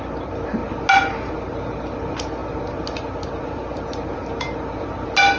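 Metal kitchen tongs clinking twice against a bowl, about half a second in and again near the end, each clink ringing briefly, over a faint steady hum.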